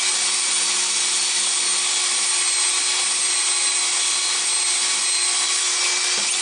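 Belt sander running steadily while sanding the face of a laminated wood board, evening out the uneven surface.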